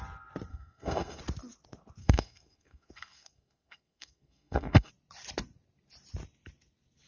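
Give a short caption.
Plastic toy foam-dart blaster being handled: three loud, sharp plastic clacks spread through, among lighter clicks and rustling and scraping.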